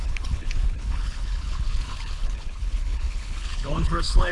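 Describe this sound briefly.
Steady low rumble of wind on the microphone and water washing along a kayak's hull as a hooked stingray tows it along.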